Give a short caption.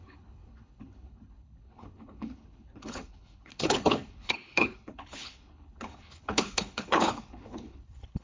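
Metal bar clamps and boards being handled on a wooden workbench: several clusters of knocks, clatters and short scrapes as the clamps are released and laid down and the wood is moved.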